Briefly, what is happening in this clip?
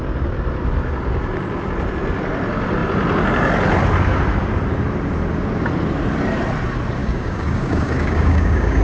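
Street traffic: motor vehicles driving past one after another over a steady street background.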